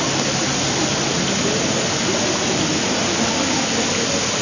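Sprinkler installation spraying water in a steady hiss, with a faint murmur of voices underneath.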